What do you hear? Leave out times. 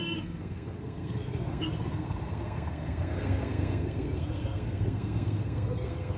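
Busy street ambience: a crowd of people talking over steady road traffic, with short car horn toots several times.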